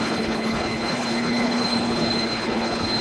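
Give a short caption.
Several robot vacuum cleaners running at once.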